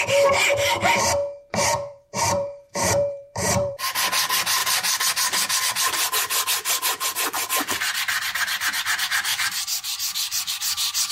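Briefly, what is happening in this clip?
Hand sanding of a wooden knife handle with abrasive paper.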